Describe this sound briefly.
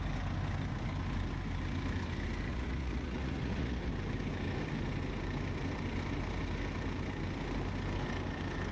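Motorhome engine idling steadily while the Hadley Puffy air horn compressor runs, pumping up the horn's air tank with the pressure still rising.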